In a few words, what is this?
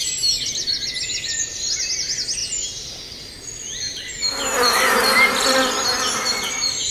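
flying insect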